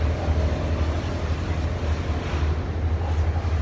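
Steady low rumble of heavy tree-service trucks working a street away.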